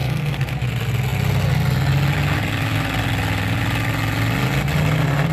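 Engines of several demolition derby pickup trucks running with a steady low drone in the arena.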